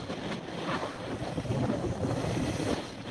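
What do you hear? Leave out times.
Wind rushing over the microphone of a camera carried at speed down a groomed ski slope, buffeting in uneven swells, mixed with the scraping hiss of edges carving through the firm corduroy snow.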